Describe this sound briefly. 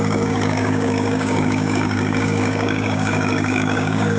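1949 Massey-Harris 22 tractor's four-cylinder gasoline engine running steadily at low speed while the tractor is driven, with an even, regular beat.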